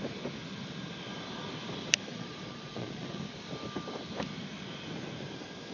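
Boeing 757 jet climbing away after takeoff, heard from a distance as a steady rush of engine noise with a faint whine. A single sharp click a little under two seconds in.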